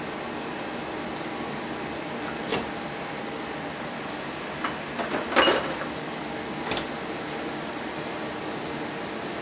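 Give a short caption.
Steady hiss throughout, with a few light clicks and crackles from crisp cooked bacon strips being handled and laid on toast.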